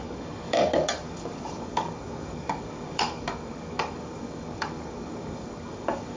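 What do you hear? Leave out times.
A spoon clinking and tapping against a glass cup and a measuring jug while scooping thick pudding: about ten irregular knocks.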